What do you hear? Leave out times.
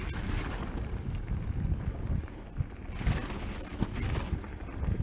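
Wind buffeting the microphone over the rumble and rattle of an electric mountain bike descending a loose, wet, stony track, with scattered knocks as the tyres hit rocks.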